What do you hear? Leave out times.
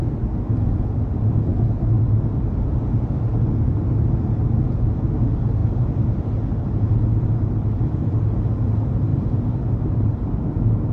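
Steady low rumble of a car driving along a highway, tyre and engine noise.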